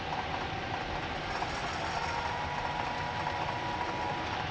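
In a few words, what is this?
model train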